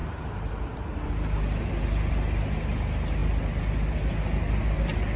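Road traffic noise: a steady low rumble of vehicle engines with a faint engine hum, growing a little louder about a second in.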